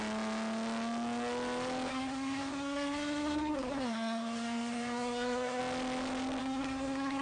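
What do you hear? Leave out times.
A race car's engine, heard from inside the caged cockpit, running hard.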